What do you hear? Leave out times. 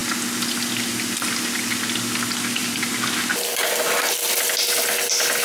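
Diced ham frying in oil in a nonstick pan, sizzling, while a spatula clicks and scrapes against the pan as it is stirred.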